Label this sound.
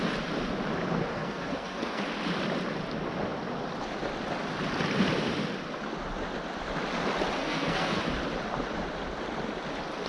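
waves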